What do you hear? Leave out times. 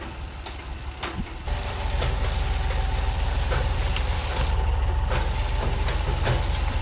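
Tractor engine running under load.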